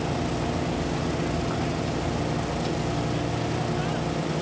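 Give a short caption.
Small gas engine of an Eastonmade 12-22 wood splitter running steadily at a constant speed, with wood cracking now and then as logs are split on its six-way wedge.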